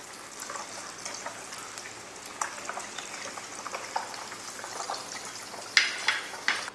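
Hot oil sizzling and crackling steadily around a cornflake-crusted chicken patty frying in a pan. Near the end comes a short louder noise and then a sharp one as the patty is lifted out with a wire skimmer.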